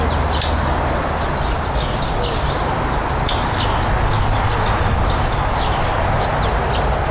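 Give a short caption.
Small birds chirping.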